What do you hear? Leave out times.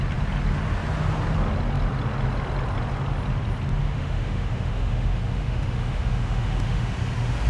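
Cars driving past on a street, one after another, over a steady low rumble.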